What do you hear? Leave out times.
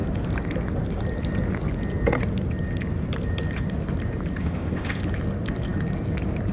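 Steady low rumble of wind buffeting the microphone outdoors, with many small quick clicks scattered over it.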